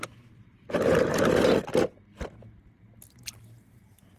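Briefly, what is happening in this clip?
Handling noise: a few short scrapes and clicks.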